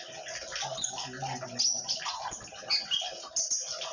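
A caged male konin sunbird singing a loud, rapid run of high chirps and slurred twittering notes, over a continuous trickle of water.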